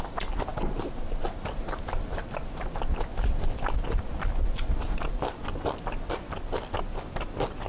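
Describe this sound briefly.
Close-miked chewing of spicy seafood kalguksu noodles, with a steady run of small sharp wet mouth clicks.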